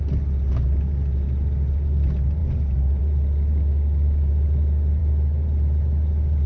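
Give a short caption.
A 2006 Suzuki Forenza's four-cylinder engine and road noise, heard from inside the cabin as a steady low drone while the car drives slowly at about 2,000 rpm.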